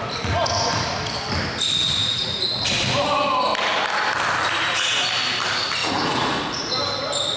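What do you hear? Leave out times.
Basketball game sounds in a reverberant gym: a basketball bouncing on the hardwood floor, short high sneaker squeaks, and players' voices calling out.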